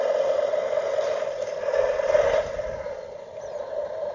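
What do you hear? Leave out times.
Radio-controlled scale model Volvo wheel loader giving off a steady motor whine as it drives and raises a bucket of stones.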